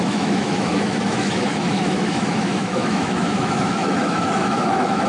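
Steady rumble and hum inside a public-transit passenger cabin, with no speech.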